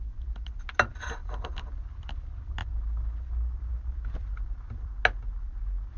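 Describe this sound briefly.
A metal electrode being handled in a glass jar of salt water: a few sharp clicks and a short scrape as it knocks against the jar, over a steady low hum.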